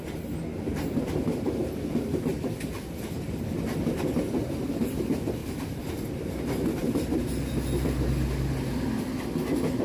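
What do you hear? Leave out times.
KA Lodaya passenger coaches running through at speed on the adjacent track at close range: a steady rumble with wheels clattering over the rail.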